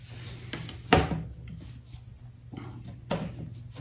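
Light knocks and clicks of small plastic parts being handled: a yellow plastic gear motor and an acrylic chassis plate moved and set down on a cutting mat, the loudest knock about a second in.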